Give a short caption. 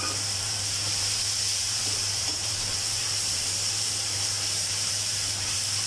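Fish liver frying in hot oil in an aluminium kadai, sizzling steadily over a low hum. A metal spatula stirs and clinks against the pan a few times.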